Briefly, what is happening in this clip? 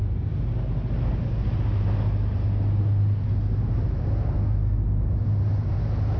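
Boat engine running with a steady low hum under wind buffeting the microphone and water rushing past the hull while the boat steams out.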